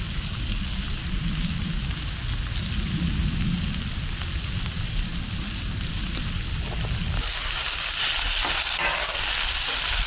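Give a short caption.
Sausages sizzling in a stainless steel frying pan on a portable butane camp stove.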